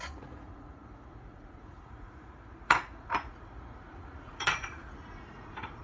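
A cup clinking and knocking against a stainless steel mixing bowl as flour is tipped in: a few separate sharp clinks, two close together about two and a half seconds in and another about four and a half seconds in.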